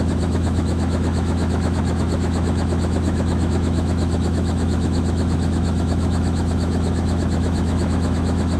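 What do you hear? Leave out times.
Robinson R44 helicopter running on the ground during warm-up after a cold start, before flight idle. Its six-cylinder Lycoming piston engine runs steadily and the main and tail rotors turn, giving a fast, even chopping beat over a steady low hum.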